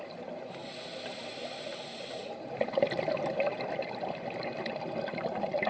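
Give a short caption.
Scuba diver breathing through a regulator underwater: a short hiss on each inhalation.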